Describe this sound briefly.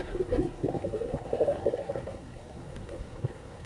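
Muffled underwater water noise heard through a camera's waterproof housing.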